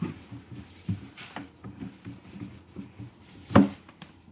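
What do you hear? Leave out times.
A cloth wiping and rubbing inside the plastic bucket of a kitchen food-waste composter: irregular scuffs and light taps.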